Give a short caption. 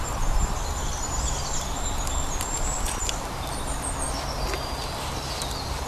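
Woodland ambience: a bird singing thin, high phrases over a steady low rumble, with a few small clicks from sticks and the fish being handled.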